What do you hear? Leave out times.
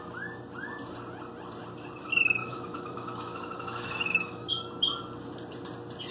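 Waterslager canary singing softly.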